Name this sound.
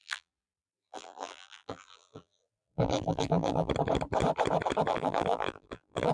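metal file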